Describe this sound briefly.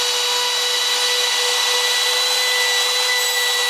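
Bosch trim router running with a steady high whine while its carbide bit cuts a helical thread groove into a slowly turning birch cylinder.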